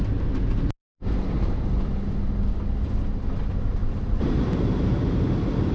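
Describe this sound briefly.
Steady road and engine noise inside a motorhome's cab while driving.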